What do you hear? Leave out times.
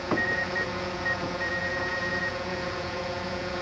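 Quadcopter drone motors running with a steady, multi-tone whine.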